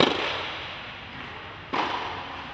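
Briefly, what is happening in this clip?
Tennis balls struck hard with rackets in a practice drill.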